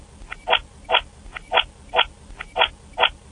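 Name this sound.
clock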